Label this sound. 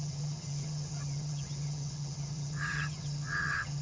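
bird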